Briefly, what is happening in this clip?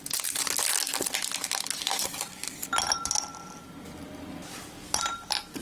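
Individually wrapped milk chocolate squares being unwrapped by hand.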